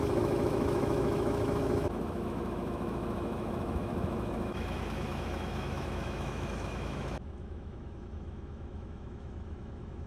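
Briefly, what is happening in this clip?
The 12.9-litre PACCAR MX-13 six-cylinder diesel of a 2016 DAF XF 510 tractor unit idling steadily.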